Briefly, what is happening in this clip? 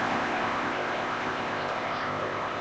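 Rear Class 43 power car (43171) of a First Great Western High Speed Train pulling away, its MTU diesel engine and the train's wheels running past close by. The sound fades steadily as the train draws away.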